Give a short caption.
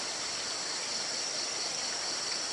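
Insects trilling steadily at a high pitch over faint outdoor background.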